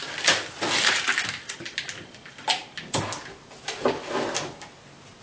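Shipping-box packing being handled: cardboard and foam pieces scraping and rustling as they are pulled out and set down, with a few sharp knocks.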